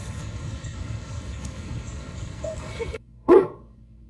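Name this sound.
dog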